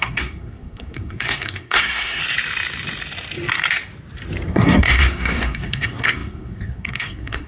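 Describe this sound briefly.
Small diecast metal model cars being handled: a run of clicks and clacks as their small doors and parts are opened, shut and turned.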